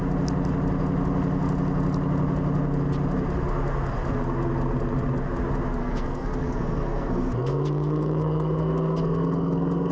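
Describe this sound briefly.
2021 Nissan Titan's 5.6-litre V8 heard at the tailpipe through Flowmaster Super 10 mufflers and an X-pipe while driving.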